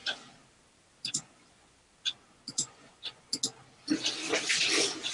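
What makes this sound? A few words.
clicking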